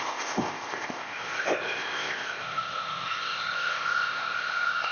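A large hollow plastic turtle-shaped sandbox being laid down flat on grass: two light knocks about a half and one and a half seconds in, over faint outdoor background. A faint steady drone comes in about one and a half seconds in and holds.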